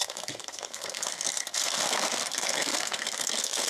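Clear plastic zip bag crinkling as fingers work it open and handle the adapter ring inside, louder from about one and a half seconds in.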